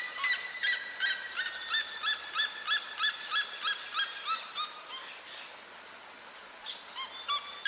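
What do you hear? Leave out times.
Red-legged seriemas calling.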